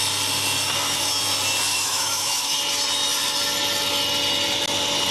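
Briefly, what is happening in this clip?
Table saw ripping a wooden knife-handle blank.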